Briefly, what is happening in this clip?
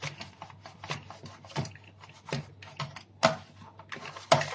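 Irregular clicks, taps and short scrapes of a long flat-blade screwdriver and a paper towel being worked against the plastic housing of a Dyson cleaner head's brush-bar compartment, wiping dirt from around the brush-bar motor.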